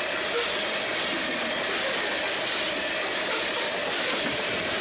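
BNSF coal train's hopper cars rolling past close by at a grade crossing: a loud, steady rumble of steel wheels on rail with faint clacks as wheels cross the rail joints, and a faint steady whine above it.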